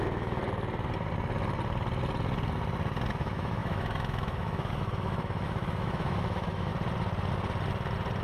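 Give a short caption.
Small single-cylinder engine of a go kart running steadily while riding.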